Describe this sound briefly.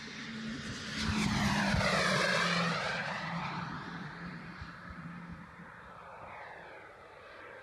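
Ultraflash radio-controlled model jet making a fast pass.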